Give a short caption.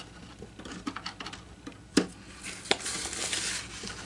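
Light clicks and scrapes of a thin steel feeler gauge worked into the glued seam at the edge of an acoustic guitar's top.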